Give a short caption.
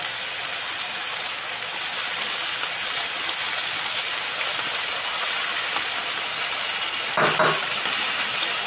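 Chicken pieces sizzling steadily in a stainless steel frying pan.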